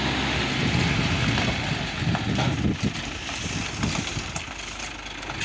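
Engine of a heavily loaded ten-wheeler flatbed truck running: a steady low note that gives way, about half a second in, to irregular low thumps and rumbles.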